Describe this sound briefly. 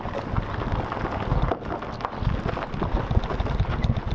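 Gravel crunching and popping under the tyres of a 1951 Chevrolet 3600 pickup being pushed by hand, mixed with footsteps scuffing on the gravel.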